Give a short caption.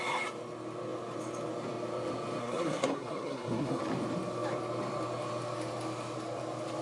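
Large vertical bandsaw running with a steady motor hum while its blade cuts through a thick round of log, sawing it in half.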